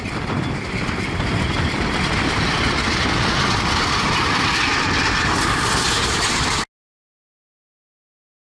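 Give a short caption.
A team of horses hauling a heavy lifeboat on its wheeled carriage along a wet road, with wind on the microphone, growing louder as the team draws near.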